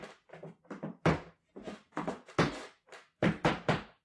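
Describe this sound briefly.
Yucatecan folklórico zapateado: heeled boots striking a wooden dance platform in quick rhythmic runs of heel and toe taps.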